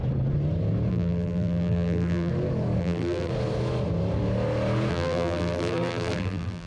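Early-1980s Ford F-series pickup's engine revving hard at full throttle as the truck launches and drives through a mud hole. Its pitch climbs and wavers as the tyres spin and grip. A growing rush of noise from the spinning tyres and thrown mud comes in halfway through, and both cut off sharply about six seconds in as the driver lets off.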